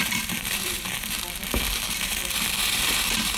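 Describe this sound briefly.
Popcorn popping in a pan under a glass lid: a steady sizzle with frequent small pops.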